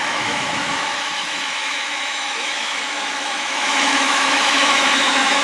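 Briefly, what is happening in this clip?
Two coupled London Midland Class 350 Desiro electric multiple units passing at speed.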